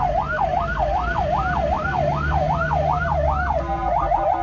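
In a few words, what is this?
ambulance siren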